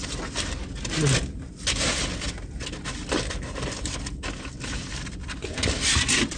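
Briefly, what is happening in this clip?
Irregular rustling, crinkling and scraping as a takeout food box and its wrapping are handled.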